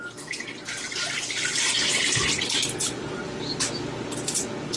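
A garlic clove being grated on a metal hand grater: quick, repeated scraping strokes, densest in the middle and thinning out toward the end.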